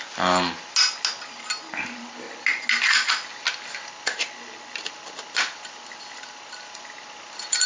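Metal Zippo lighter case and insert being handled: a string of sharp metallic clicks and clinks, the loudest about a second in.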